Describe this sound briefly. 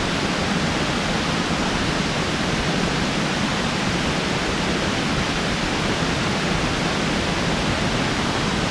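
Steady, even hiss of background noise with no distinct sounds in it.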